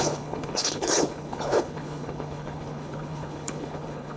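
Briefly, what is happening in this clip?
Wet slurping and chewing of a soft, broth-soaked piece of wheat gluten close to a clip-on microphone, in short bursts.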